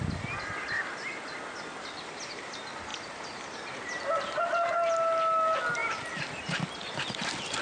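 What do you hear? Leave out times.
Dogs running across grass toward the microphone.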